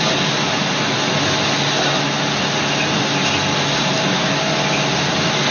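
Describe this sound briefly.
Steady mechanical hum and hiss.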